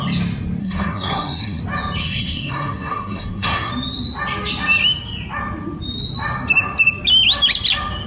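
Oriental magpie-robin (kacer) singing: a run of rasping notes at about one and a half a second, with short whistled glides between them and a loud burst of high whistles about seven seconds in.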